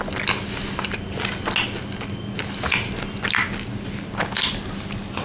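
A person chewing food close to the microphone, with about five sharp mouth clicks and smacks spread through, the loudest about four seconds in.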